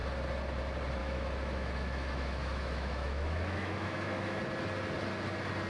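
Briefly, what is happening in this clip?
Concrete mixer truck's diesel engine running steadily as the drum turns and discharges concrete down the chute.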